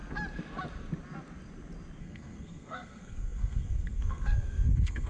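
Canada geese honking in flight: a scattering of short calls, clustered near the start, again about two and a half seconds in, and again toward the end. Low wind rumble on the microphone grows louder about halfway through.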